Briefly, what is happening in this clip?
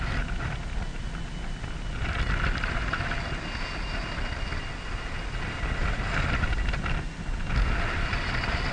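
Wind of a paraglider's flight buffeting the camera's microphone during a climb in a strong thermal: a steady low rumble, with a higher hiss that comes and goes in stretches.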